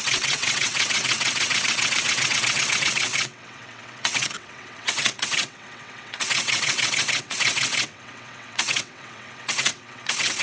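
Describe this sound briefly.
Teletype ASR-33 printing characters in bursts of rapid mechanical clatter.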